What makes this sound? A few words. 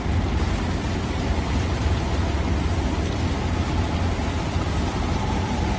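ambient noise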